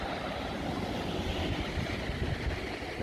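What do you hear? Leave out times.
Wind buffeting the microphone in low gusts, over a steady hiss of small waves washing onto a sandy beach.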